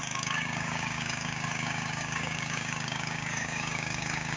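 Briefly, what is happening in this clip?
Small engine of a walk-behind rotary tiller running steadily while its tines work the soil.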